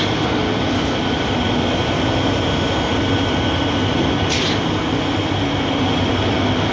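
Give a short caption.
Truck-mounted concrete boom pump running steadily under load, its diesel engine droning.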